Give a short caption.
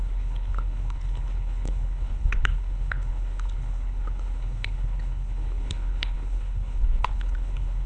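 Close-miked ASMR mouth sounds.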